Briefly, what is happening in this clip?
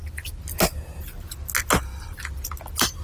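Foamed clear slime being squished and stretched.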